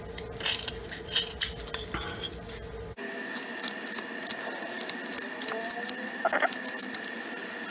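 Flexcut detail knife slicing shavings off a basswood block as it is roughed out by hand: faint, scattered scrapes and clicks of the blade cutting the wood. One brief higher-pitched sound comes about two-thirds of the way in.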